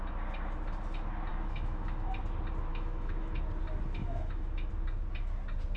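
A stationary coach's steady low running hum, with a quick, even ticking about three times a second over it.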